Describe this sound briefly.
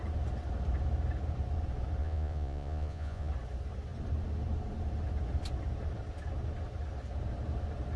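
International semi truck's MaxxForce 13 diesel engine running at cruise, heard from inside the cab as a steady low rumble with road noise.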